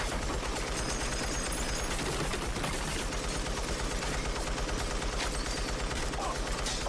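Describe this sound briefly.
Long burst of automatic fire from a trunk-mounted machine gun, continuous and very rapid.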